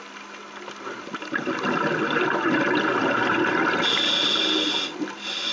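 Scuba regulator exhaling underwater: a rush of gurgling, crackling bubbles starting about one and a half seconds in and lasting a few seconds. A high steady whine joins near the end, breaking off once briefly.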